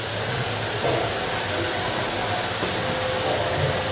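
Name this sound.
motor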